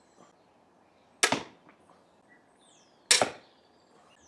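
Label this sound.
crossbow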